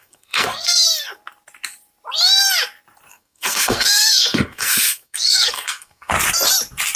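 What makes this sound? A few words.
kitten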